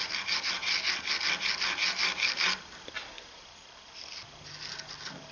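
Hand wire brush scrubbing a copper battery-cable lug terminal in quick back-and-forth strokes, about four a second, scouring off the oxidation left by soldering-torch heat. The scrubbing stops about two and a half seconds in.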